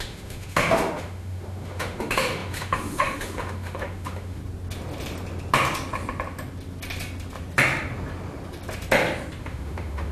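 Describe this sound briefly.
Glass being pressure-flaked on a small wooden anvil.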